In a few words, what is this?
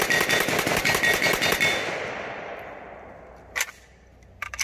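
rifle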